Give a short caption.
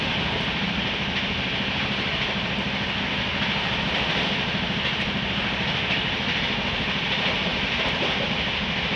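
Express train running at speed, heard from aboard the coach: a steady loud rumble of wheels on rail and rushing air.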